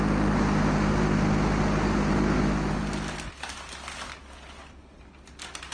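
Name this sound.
engine hum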